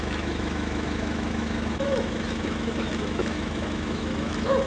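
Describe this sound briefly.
An engine running steadily at idle.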